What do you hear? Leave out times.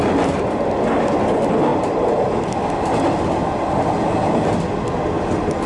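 A 185 series electric train running along the line, heard from inside the driver's cab: steady running noise from the motors and wheels on the rails. Scattered clicks come from the wheels passing over rail joints.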